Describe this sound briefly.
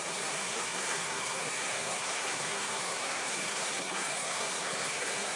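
Steady, loud ice-rink ambience during play: a continuous even rush with a faint steady hum, skates on the ice mixed in.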